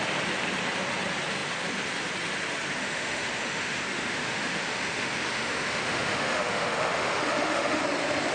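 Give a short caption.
Several battery-powered Plarail toy trains running at once on plastic track: a steady whir of small motors and a rattle of wheels over track joints, swelling and easing gently as they come and go.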